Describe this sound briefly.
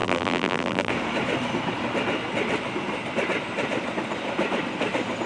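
Passenger train led by a diesel locomotive passing close by, with engine noise and the rumble and clickety-clack of coach wheels over the rails.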